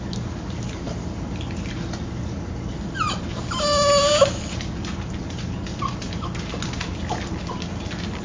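Boston Terrier whining: a short rising squeak about three seconds in, then one clear whine lasting under a second, with a few faint short whimpers later. A steady low hum runs underneath.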